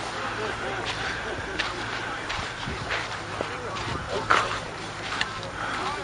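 Indistinct voices of people talking in the background over a steady low hum of outdoor noise, with a few sharp clicks or knocks, the loudest about four and a half seconds in.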